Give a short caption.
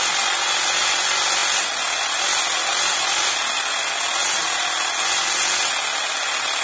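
3D-printed scale model blown Hemi V8 running on its motor, its plastic pistons, belt drive and blower turning with a steady, high-pitched mechanical whir and rattle.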